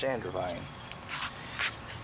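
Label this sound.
footsteps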